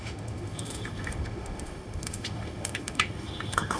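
Mustard oil poured from a steel bowl into a clay handi over a wood fire, with scattered sharp crackles and pops that grow more frequent near the end.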